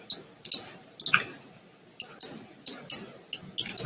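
Computer mouse clicking: scattered, faint, sharp clicks, several in close pairs, with a quicker run of clicks near the end.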